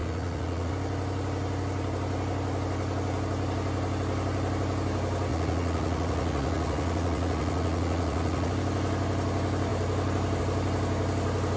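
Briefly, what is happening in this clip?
A few sharp clicks.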